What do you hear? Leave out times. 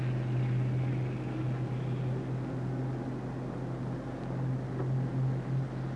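Motor launch's engine running at speed: a steady low drone with the rush of water from its bow wave and wake.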